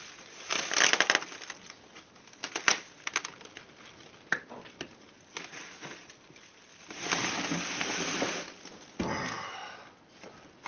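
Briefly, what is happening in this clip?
Gritty crunching and scraping of perlite-and-cement mix being packed into a steel forge case.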